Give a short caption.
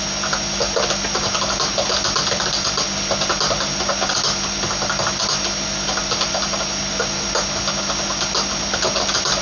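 Typing on a computer keyboard.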